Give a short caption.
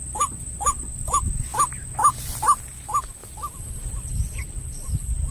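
White-breasted waterhen (ruak-ruak) calling.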